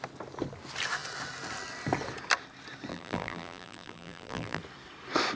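Water lapping against the hull of a plastic sit-on-top fishing kayak, with irregular small clicks and knocks from rod, reel and tackle being handled.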